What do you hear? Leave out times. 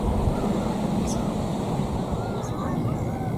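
A flock of Canada geese honking, many overlapping calls blending together.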